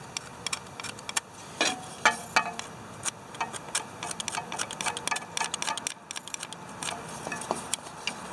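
Screwdriver tip scraping and clicking against the terminals inside a Ford 2600 tractor's distributor cap, an irregular run of small sharp clicks and scratches: cleaning carbon buildup off the cap.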